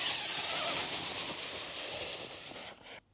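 A man blowing out one long, hard stream of air from the mouth, a demonstration of pushing as much air as possible for clarinet playing. It starts suddenly and loud, fades slowly, and stops about three seconds in.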